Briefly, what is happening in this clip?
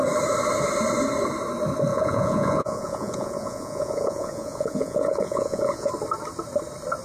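Underwater bubbling and rushing from a scuba diver's exhaled bubbles and regulator, heard through the water as a continuous noise that swells and eases in surges.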